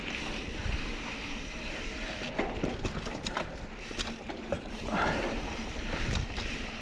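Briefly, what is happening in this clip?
Mountain bike rolling downhill on a dirt trail: tyres over dirt, roots and rocks, with the bike rattling and knocking over the bumps, under steady wind rush on the microphone.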